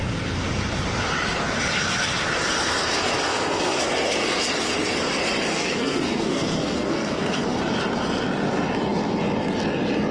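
A-4B Skyhawk's turbojet engine running loud and steady as the jet lifts off and climbs away. The sound is deep at first, brightens into a hiss through the middle, and dulls toward the end.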